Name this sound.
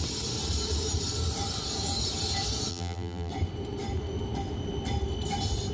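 tram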